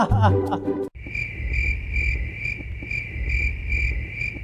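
A man laughing heartily for about a second, cut off abruptly. Then cricket chirping, even chirps about twice a second: the stock "crickets" effect for an awkward silence.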